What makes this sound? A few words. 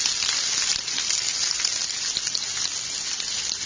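frying food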